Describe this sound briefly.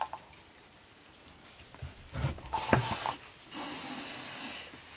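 Scattered light clicks and knocks of parts being handled.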